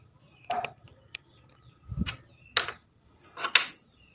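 A handful of separate knocks, clicks and short scraping rustles, the noise of hands handling objects and wiring on a workbench.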